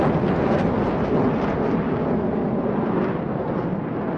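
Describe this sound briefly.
Airplanes flying low over at an air show: a loud, wide engine noise that swells and fades as each one passes.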